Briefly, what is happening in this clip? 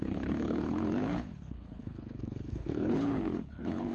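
Yamaha YZ250F dirt bike's 250cc four-stroke single-cylinder engine, heard close from on board, revving up and down over and over as the rider accelerates, shifts and rolls off the throttle. The pitch climbs repeatedly and falls away sharply.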